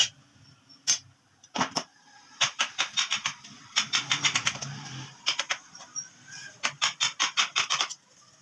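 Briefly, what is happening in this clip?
Steel chisel scraping and chipping at the edge of a wooden board in quick, short strokes: runs of rapid sharp clicks coming in several bursts with short pauses between.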